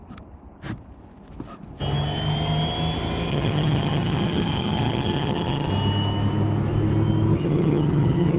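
Homemade electric outboard (brushless motor driving an old outboard leg's gearbox and propeller) spinning up suddenly after a couple of faint clicks. It runs under heavy load as a loud whine that sags slowly in pitch. Near the end it cuts out and winds down with a falling pitch: the controller shutting off as the half-charged batteries sag under the load of the worn, binding lower-unit gearbox.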